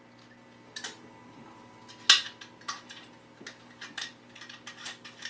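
Small metal hip flask being handled: a sharp clink about two seconds in, then a run of small clicks and taps as the flask and its cap are worked in the hands.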